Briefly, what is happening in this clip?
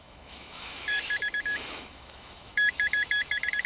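Rutus Alter 71 metal detector beeping in short clusters and rapid trains of two alternating tones as the coil is passed over the freshly dug spot, signalling small metal targets in the soil.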